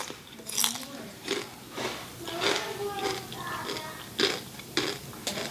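Close-miked eating sounds: a crispy fried piece of food being bitten and chewed, with sharp crunches coming irregularly every half second to a second or so.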